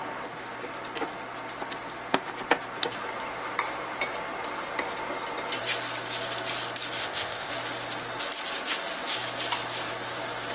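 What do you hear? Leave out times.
Light kitchen and table handling.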